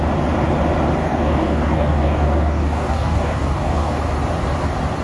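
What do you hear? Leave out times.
Steady cabin noise of a Boeing 737-800 in cruise: an even rushing drone of airflow and engines, heaviest in the low end, shifting slightly in level a few times.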